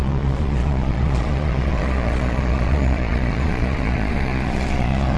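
Steady low rumble of idling truck engines.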